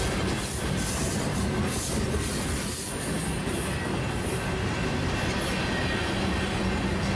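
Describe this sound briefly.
Freight train tank cars rolling past close by at steady speed: continuous rumble and rattle of steel wheels on rail, with clickety-clack from the trucks and a thin steady squeal above it.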